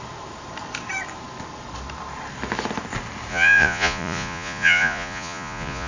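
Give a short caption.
Recorded cat meows playing through headphones held next to a cat: many short meows spaced irregularly, some in quick runs of two or three.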